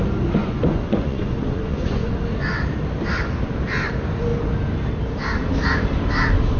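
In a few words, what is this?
bird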